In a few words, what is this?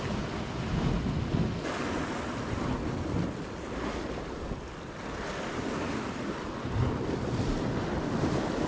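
ocean waves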